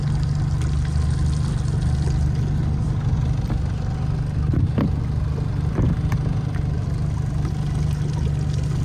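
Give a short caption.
Motorboat engine running at low speed with water splashing and trickling alongside.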